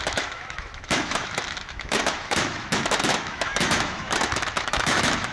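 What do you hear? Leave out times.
Fireworks barrage, many shells launched and bursting together.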